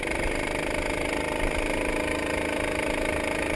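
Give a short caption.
Go-kart engine heard from on board, revving up and easing off in turn as the kart accelerates and slows for corners.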